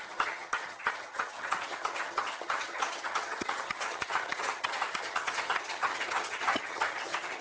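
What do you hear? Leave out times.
A small group of about twenty people applauding: dense, steady hand-clapping that keeps going without a break.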